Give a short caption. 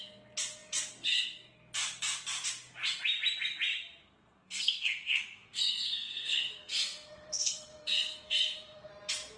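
White-rumped shama and greater green leafbird giving kretekan: harsh, rapid rattling calls in repeated trains of fast clicking notes, mixed with short whistled phrases.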